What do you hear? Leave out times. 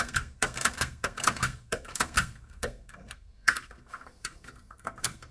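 Small ratchet wrench clicking in rapid runs as it tightens the screws of a taillight bracket on a Ford Model A fender.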